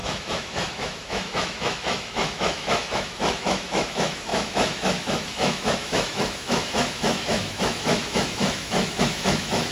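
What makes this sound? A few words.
steam locomotive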